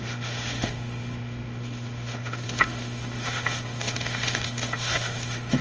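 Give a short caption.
Cloth rag rubbing wet paint off a ceramic bisque piece, with scattered light clicks and knocks as the ceramic is handled and shifted on the table, over a steady low hum.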